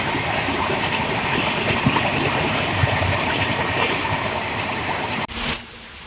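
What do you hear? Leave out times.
Steady rushing of rain mixed with the low rumble of a passing passenger train on the tracks.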